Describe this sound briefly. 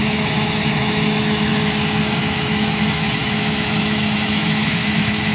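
Claas Jaguar 840 forage harvester chopping standing maize for silage, with a tractor running alongside towing the trailer it fills: a steady heavy machinery drone with a constant whine, growing gradually fainter as the machines move away.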